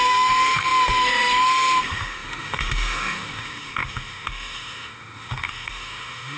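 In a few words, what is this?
snowmobile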